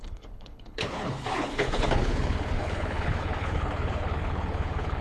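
John Deere utility tractor's diesel engine picks up sharply about half a second in, then runs steadily at higher revs.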